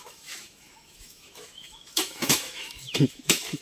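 Plastic water bottles swung and striking, giving a run of sharp hollow thwacks and crinkles from about halfway through.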